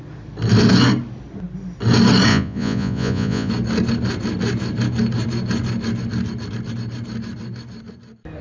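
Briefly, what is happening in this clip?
A flat metal file rasping across the steel cutting edge of a hand adze blade to sharpen it. About ten slow, separate strokes.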